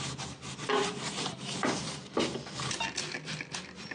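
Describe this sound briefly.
Stiff-bristled paintbrush scrubbing back and forth over a plastic juicer housing in quick, repeated strokes.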